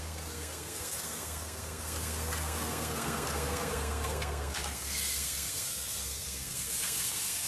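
Marinated pork neck steaks sizzling in a pan on a gas grill, then sizzling as they are laid on the hot grate with steel tongs. A few sharp clicks of tongs on metal come through, over a steady low hum.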